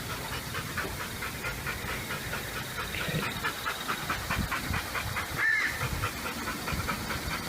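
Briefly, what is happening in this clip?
A dog panting in a quick, even rhythm of faint breaths.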